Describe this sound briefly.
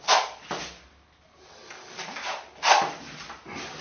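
Texturing comb scraping through wet artex on a wall in a series of short separate strokes.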